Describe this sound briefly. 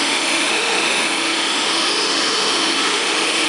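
Hoover Dial-A-Matic upright vacuum cleaner running steadily, with its motor hum and rushing airflow, while it is pushed back and forth over carpet.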